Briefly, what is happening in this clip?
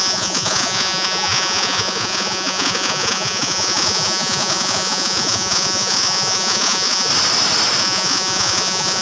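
Metal clicking and rattling as a steel crane rail is worked into its channel with hand tools.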